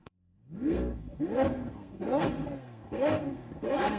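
A car engine revved in repeated blips, about five, each rising in pitch and dropping back. They start about half a second in, right after a short click.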